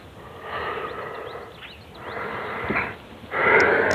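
A person breathing close to the microphone: three soft breaths, about a second and a half apart.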